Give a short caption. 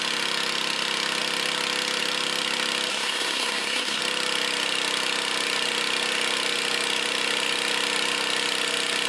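Garden tractor engine running steadily under load while pulling a weight-transfer sled, its note holding even throughout.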